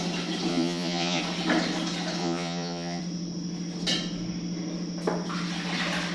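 Steady hiss-like background noise with a constant low hum, broken by two brief soft clicks about three and a half and four and a half seconds in.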